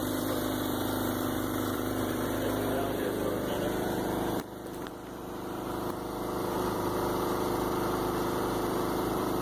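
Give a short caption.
An engine running steadily at a constant speed while the sprayer tank is being filled.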